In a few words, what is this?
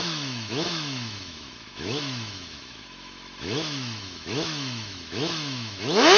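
motorcycle engine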